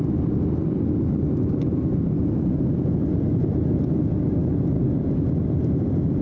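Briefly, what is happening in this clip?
Steady engine and airflow noise inside the cabin of a Boeing 737-800 in flight, from its CFM56-7B turbofans; a deep, even noise that holds level throughout.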